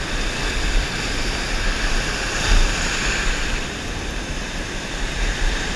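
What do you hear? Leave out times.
Surf washing up a sandy beach, with wind rumbling on the microphone.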